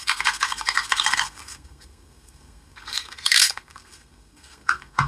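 Plastic toy shotgun being handled and worked: a fast run of small plastic clicks for about a second, then a couple of sharper plastic clacks past the middle and two more clicks near the end.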